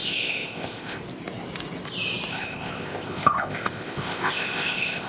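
Baby macaque giving a few short, high, falling squeals a little past the middle, distress cries while an adult holds it by the tail. Behind it a high buzz repeats about every two seconds.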